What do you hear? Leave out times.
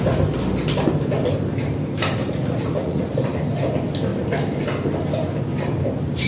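Doberman eating from a stainless steel bowl: faint, irregular clicks and smacks of its mouth in the food and against the bowl.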